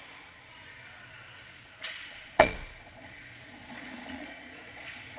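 A hockey puck striking something hard near the net with a loud, sharp crack and a short ring, about two and a half seconds in. It comes about half a second after a lighter clack, typical of a stick hitting the puck.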